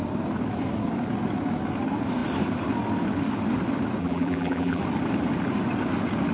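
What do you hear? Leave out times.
Cat D6K2 LGP crawler dozer running steadily while working, a constant low engine-and-machine noise.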